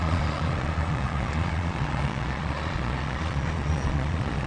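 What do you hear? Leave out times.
China Railways QJ class steam locomotive whistle: two short blasts.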